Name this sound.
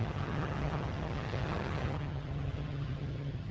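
ocean waves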